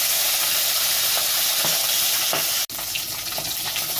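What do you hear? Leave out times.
A piece of marinated fish frying in hot oil in a kadai.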